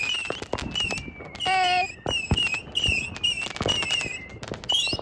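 Consumer fireworks going off: a rapid string of sharp pops and crackles with repeated short falling whistles, a brief held tone about one and a half seconds in, and a single loud bang near the end.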